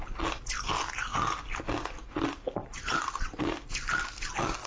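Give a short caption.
Close-miked crunching and chewing of a dry, crumbly brown food, a rapid, continuous run of crisp crunches.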